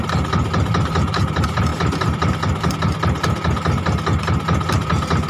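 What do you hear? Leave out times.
Wooden fishing boat's engine running steadily, with a fast, even chugging pulse and a steady high whine over it.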